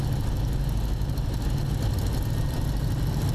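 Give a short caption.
Ford Tri-Motor's three radial engines droning steadily in flight, heard from inside the cockpit.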